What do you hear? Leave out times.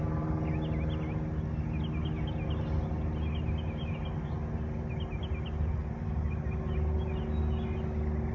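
Golf cart running with a steady motor hum while birds chirp.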